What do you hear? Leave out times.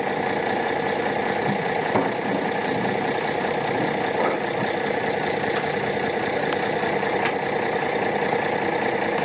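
Truck engine idling steadily.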